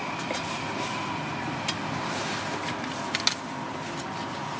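Steady hum of street and traffic noise, with a few light clicks and taps as a metal crepe spatula works against a wooden board, the sharpest about three and a half seconds in.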